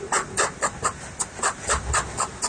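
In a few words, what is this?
pencil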